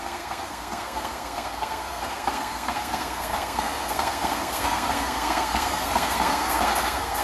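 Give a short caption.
Vande Bharat Express electric trainset sounding its horn as it approaches at speed.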